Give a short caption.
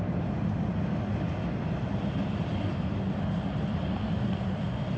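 Older MBTA Red Line subway car running through the tunnel, heard from inside the car: a loud, steady, low rumble of wheels and motors on the rails.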